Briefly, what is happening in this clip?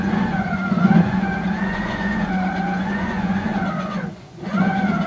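Handi Quilter HQ Simply Sixteen quilting machine stitching a quilt on its frame: a steady motor hum with a whine that rises and falls in pitch as the stitching speed changes.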